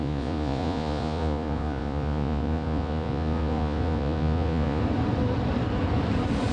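Steady low rushing roar of ocean surf breaking on a rocky shore, growing brighter near the end as a wave comes in.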